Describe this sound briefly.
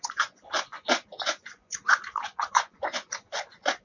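Close-miked eating: chewing a handful of rice and curry, with wet mouth clicks and smacks in a quick, irregular patter.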